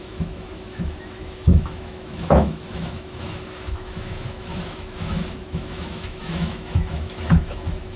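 Paint being applied inside a wooden kitchen cabinet: irregular rubbing strokes of the applicator on the wood, with several knocks against the cabinet. The two loudest knocks come about one and a half and two seconds in.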